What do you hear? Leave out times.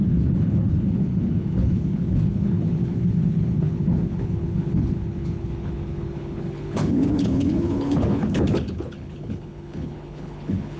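Tatra T3 tram running.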